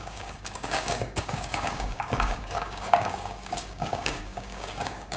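Paper stickers rustling and sliding as a hand rummages through a cardboard box lid full of them, with irregular light taps and scrapes.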